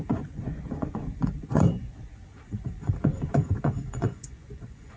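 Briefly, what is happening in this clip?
Screwdriver working the screw out of a utility-sink faucet handle: an irregular run of small clicks and knocks.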